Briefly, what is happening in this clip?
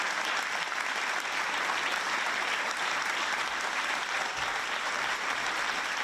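Steady, sustained applause: many hands clapping densely without a break.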